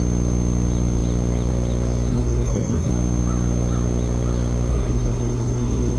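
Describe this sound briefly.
A steady low hum made of several even tones, with a constant thin high whine above it; nothing in it rises, falls or stops.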